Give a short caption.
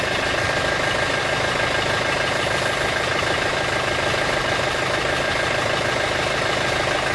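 John Deere 110 backhoe loader's diesel engine running steadily while the backhoe boom, bucket and stabilizers are worked hydraulically.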